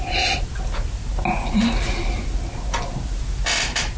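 Two faint sniffs through one nostril, near the start and near the end, as a whiskey is nosed from a tasting glass, with a single light click about one and a half seconds in.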